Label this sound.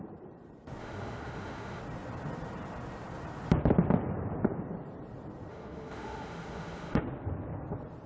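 fireworks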